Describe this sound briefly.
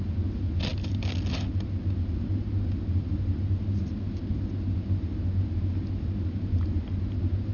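Steady low rumble throughout.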